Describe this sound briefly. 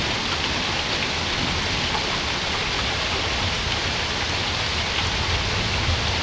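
Steady rain falling, with low rolling thunder.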